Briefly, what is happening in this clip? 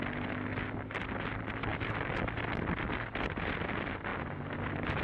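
BMW R 1200 GS Adventure's boxer-twin engine running steadily under way, heard under heavy wind buffeting on the microphone.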